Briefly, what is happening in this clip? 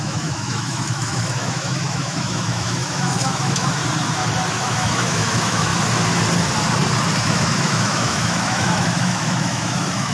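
Small motorcycle and motorcycle-rickshaw engines running on a flooded street: a steady low engine hum under a constant hiss.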